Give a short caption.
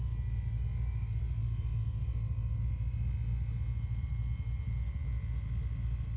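Supercharged engine of a 1970s Chevrolet donk idling with the car parked: a steady, loud low rumble with faint steady tones above it.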